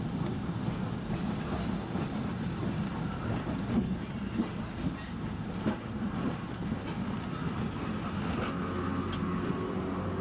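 Historic streetcar running along the line, heard from inside the car: steady rumble of the wheels on the rails with a few sharp clacks over rail joints in the middle. A steady hum comes in near the end.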